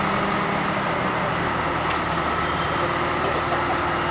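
Heavy diesel engine running steadily, its note shifting slightly about a second in.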